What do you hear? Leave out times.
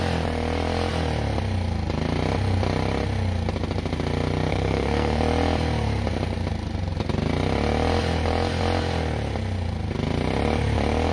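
Small horizontal single-cylinder motorcycle engine, converted to run on gas from a portable-stove canister, running steadily with its pitch drifting a little up and down.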